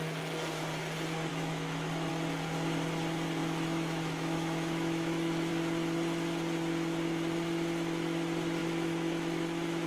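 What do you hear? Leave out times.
Nutri Ninja personal blender's motor running at full speed, a loud, steady whir at an unchanging pitch, as it blends whole fruit (grapefruit, apple, grapes, blackberries) into juice.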